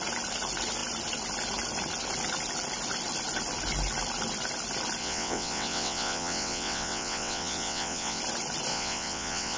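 Pot of coconut milk with string beans and chicken liver simmering, a faint steady bubbling.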